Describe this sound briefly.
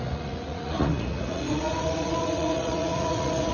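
TEDERIC D250 servo-hydraulic injection molding machine running.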